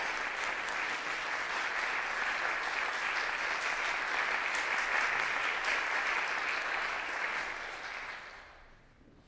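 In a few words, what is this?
audience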